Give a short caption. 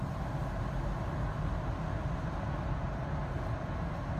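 Car driving at road speed, heard from inside the cabin: a steady low rumble of engine and tyres on the road.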